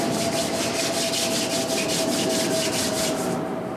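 A paintbrush scrubbing paint back and forth in quick, even strokes, about five a second, stopping shortly before the end, over a faint steady hum.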